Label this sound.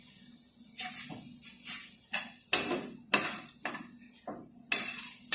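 frying pan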